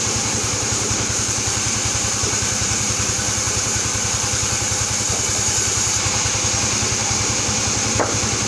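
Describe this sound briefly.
A band sawmill running steadily while Albasia timber is sawn, a continuous machine drone with a high whine over it. A few short, sharp knocks come at intervals.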